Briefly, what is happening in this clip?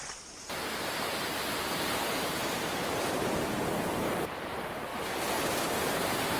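Small waves breaking and washing up a sandy beach, with wind buffeting the microphone.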